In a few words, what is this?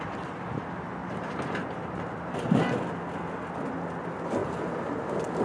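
truck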